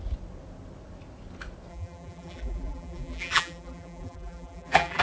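Brass .338 Lapua Magnum cartridge cases and a hand case-prep tool clicking as they are handled and set into a plastic loading block. There are a few faint ticks, a sharp click about three seconds in, and a brief clatter of clicks near the end.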